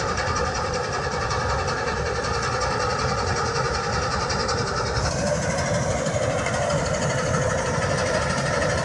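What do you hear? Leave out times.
Malkit self-propelled combine harvester running while it cuts wheat.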